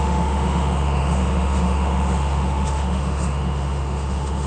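Excavator's diesel engine running steadily under load as it lifts and carries the suspended pool shell, a low, even drone.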